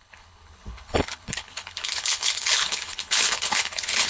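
Foil wrapper of a 2021 Panini Mosaic football card pack being torn open, crinkling and crackling; it grows louder over the last second and a half.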